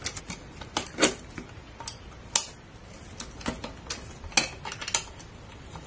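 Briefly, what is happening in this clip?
Irregular clicks and taps of tools and parts being handled during bicycle work.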